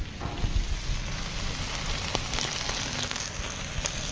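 Oil sizzling on hot barbecue grill grates as they are being oiled, a steady hiss with scattered sharp crackles.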